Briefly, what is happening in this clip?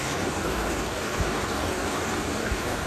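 Steady rain falling, an even hiss.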